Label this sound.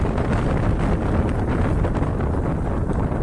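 car wind noise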